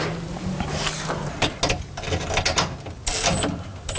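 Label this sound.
impact driver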